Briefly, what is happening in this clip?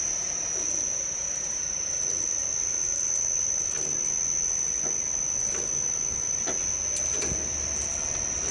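Wind buffeting the microphone, with scattered clicks.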